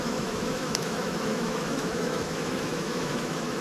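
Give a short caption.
Honeybee colony humming steadily, with the buzz of many bees at and around the hive.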